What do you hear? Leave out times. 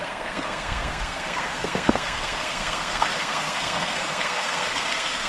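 Small moorland stream running between snow-covered rocks: a steady rushing hiss of water, with a few faint clicks.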